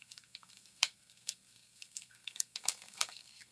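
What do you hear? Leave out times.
Toy packaging being handled and opened: irregular short crinkling rustles, with a few sharper crackles.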